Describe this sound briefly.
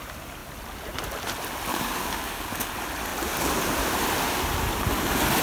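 Small waves washing onto a pebble shore.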